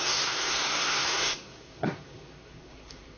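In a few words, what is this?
spray can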